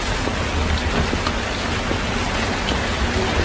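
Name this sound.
rain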